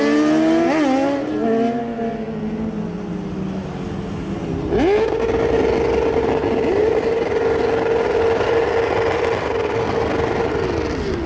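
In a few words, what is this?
motorcycle engine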